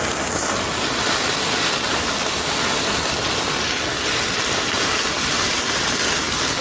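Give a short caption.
Pork fat skewers sizzling over an open fire, dripping fat making the flames flare up. Dense, steady sizzle and fire noise.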